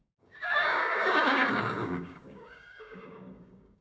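A horse neighing: one loud, quavering whinny that falls in pitch over about a second and a half, followed by a quieter tail.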